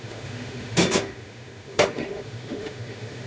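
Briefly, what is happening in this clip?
Cups and dishes clinking and knocking now and then at a café counter, with water running from a tap at times over a steady low hum.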